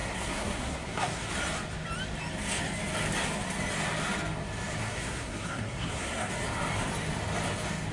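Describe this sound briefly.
Loaded coal hopper cars of a CSX freight train rolling past, their wheels rumbling and clacking on the rails, with a steady low hum underneath.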